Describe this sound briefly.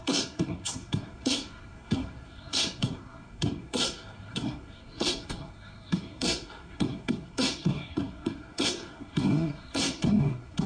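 Domestic cat meowing.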